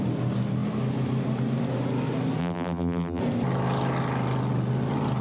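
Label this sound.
motorboat engine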